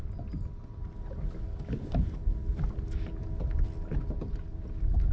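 A steady mechanical hum on a bass boat with wind rumbling on the microphone, while a hooked bass is reeled in. A few short knocks, the sharpest about two seconds in.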